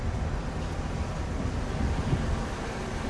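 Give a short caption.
Steady city street traffic: cars passing with a constant low rumble, mixed with indistinct voices of passers-by.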